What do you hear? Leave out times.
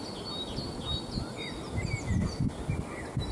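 Several songbirds singing, a steady mix of short chirps and trills, over low gusts of wind buffeting the microphone.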